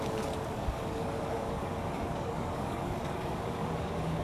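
A sedan's engine running as the car creeps slowly forward: a steady hum over a broad outdoor noise, with a lower tone joining near the end.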